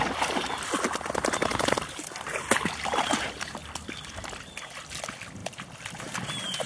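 Water splashing and sloshing irregularly as puppies wade and paddle through shallow pond water.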